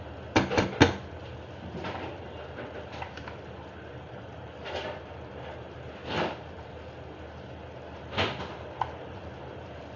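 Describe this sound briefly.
Cooking utensils knocking and clinking against a pan on the stove.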